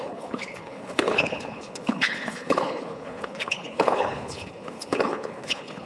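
Tennis rally: the ball is struck back and forth with rackets, a sharp hit roughly every second and a half, most of them with a player's short grunt. Light footsteps on the hard court run between the shots.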